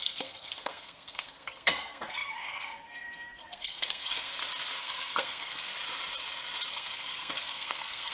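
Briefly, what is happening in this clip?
Floured cockerel pieces sizzling as they are laid into hot pork-belly fat in a casserole pot. Light clicks of a spoon in the pan come first.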